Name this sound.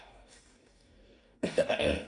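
cough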